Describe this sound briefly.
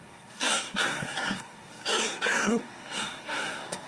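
Rapid knocking on a front door.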